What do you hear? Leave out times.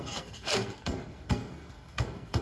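Metal subframe crossmember knocking against the van's chassis rails as it is worked up into place between them by hand.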